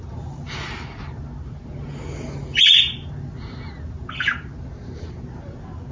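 Hunter low-profile ceiling fan running with a faint, steady low hum. Over it come two short, high chirps: a sharp, loud one about two and a half seconds in and a smaller one a second and a half later.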